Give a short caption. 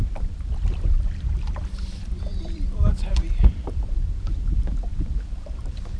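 Steady low rumble and hum heard through a bass boat's hull, with wind on the microphone, broken by several sharp knocks on the boat.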